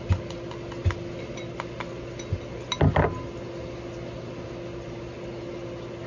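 Wooden chopsticks knocking against a ceramic rice bowl a few times, then a louder double clatter about two and a half seconds in as the bowl is set down on the table.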